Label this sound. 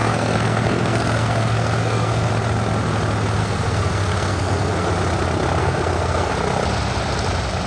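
radial aircraft engine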